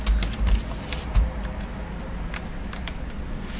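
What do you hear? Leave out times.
Light clicks and taps of small metal parts being handled.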